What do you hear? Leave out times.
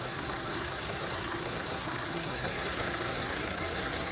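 Nissan Navara NP300's 2.5-litre turbodiesel engine idling steadily with the hood open, with the light knocking clatter of a diesel at idle.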